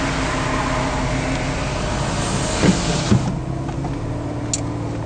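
Electric convertible top of a Porsche 996 Cabriolet whirring as it closes, cutting off about three and a half seconds in with a couple of clunks as it finishes. Under it the car's 3.6-litre flat-six engine idles steadily.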